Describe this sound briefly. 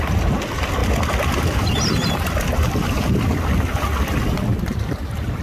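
Wind buffeting the microphone as a steady low rumble.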